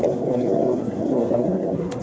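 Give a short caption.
Gravel bike rolling at speed over a loose gravel track: steady rough tyre noise on the gravel, mixed with wind on the microphone.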